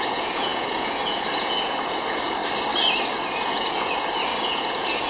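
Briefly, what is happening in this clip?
A chorus of wild birds, many short chirps and calls scattered throughout, over a steady background hiss.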